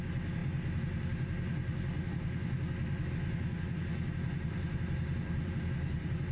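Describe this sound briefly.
Zytek V8 racing engine in a Ferrari F355 GT hill-climb car idling steadily at an even, unchanging pitch, heard close behind the car at its exhaust.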